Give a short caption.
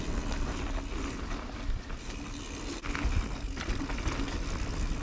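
A 2021 Santa Cruz 5010 mountain bike riding a dirt singletrack trail: tyres rolling over dirt, with frequent knocks and rattles from bumps, under a low rumble of wind on the microphone.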